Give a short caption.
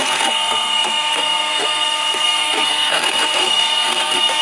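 Electric hand mixer running steadily with a whine on a slow setting, its beaters churning unflavoured gelatin into water in a plastic tub, with scattered clicks throughout.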